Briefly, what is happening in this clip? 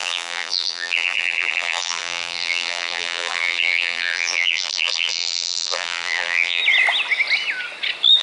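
Birdsong: several birds chirping and singing in quick trills and rapid repeated notes, with a few brief rushing swishes.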